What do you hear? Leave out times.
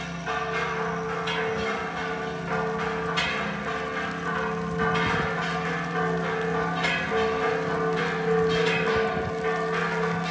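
Church bells ringing a repique, the festive peal announcing a patronal feast: several bells struck in quick, irregular succession over the steady hum of the larger bells' ringing tones.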